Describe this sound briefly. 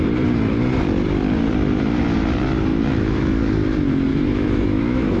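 Motocross dirt bike engine heard up close from the rider's own bike while racing on a dirt track, its revs rising and falling continuously through throttle changes and gear shifts.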